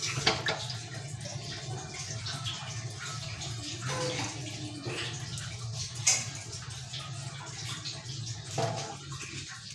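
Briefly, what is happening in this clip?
Tap water running from a kitchen faucet into a stainless steel sink basin, with a few sharp knocks.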